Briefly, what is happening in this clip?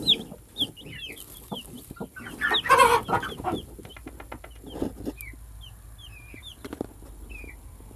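Newly hatched Cochin chicks peeping continuously: a rapid stream of short, high, falling cheeps, with clucking from the brooding hen.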